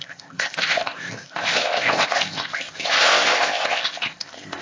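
Water sloshing and splashing in a swimming pool as a child moves in it, then a loud splash lasting over a second, about three seconds in, as he pushes off into the water. A faint steady hum follows near the end.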